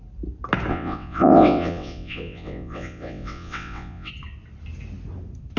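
Cooking oil pouring from an upturned plastic bottle into a cast-iron cauldron, then dripping and pattering into the pool of oil as the bottle empties. A few sharp clicks from the plastic bottle, the loudest about one and a half seconds in, another near the end.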